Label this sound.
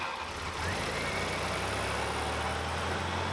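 engine starter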